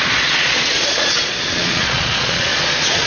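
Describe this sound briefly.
1/32-scale slot cars racing on a multi-lane routed track: small electric motors whining with a hiss from the cars running in the slots, swelling briefly each time a car passes.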